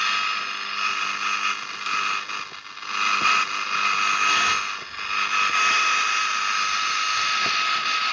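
FM radio kit's loudspeaker putting out a steady hiss with a steady high tone in it: the receiver's noise with no station tuned in. It falls away briefly twice, about two and a half and four and a half seconds in, while the antenna wire is handled.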